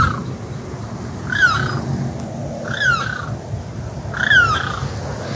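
An animal calling four times, each call short and falling in pitch, about a second and a half apart.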